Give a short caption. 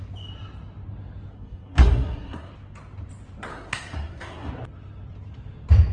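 Table tennis rallies: the plastic ball clicking sharply off the bats and the table again and again.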